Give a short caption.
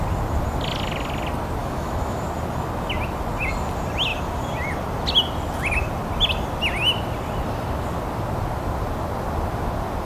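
Series of short, high, sharp bird chirps repeated again and again.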